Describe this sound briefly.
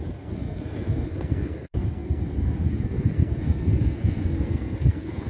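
Ocean surf washing over and around shoreline rocks, a steady low rumble, with wind buffeting the microphone.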